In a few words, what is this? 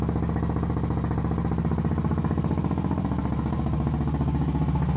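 scooter engine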